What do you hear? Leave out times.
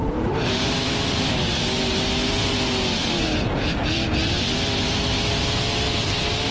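Toyota GT86 drift car heard from onboard: its engine revs climb and fall repeatedly through a drift run, joined by long stretches of tyre screech that come and go.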